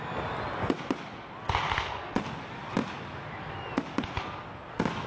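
Aerial fireworks shells bursting, a series of about ten sharp bangs. Some come singly and some in quick pairs, with a denser cluster of pops about one and a half seconds in.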